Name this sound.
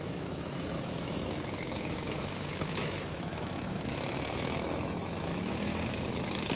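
lawn mower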